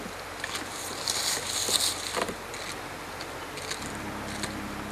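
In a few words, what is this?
black bear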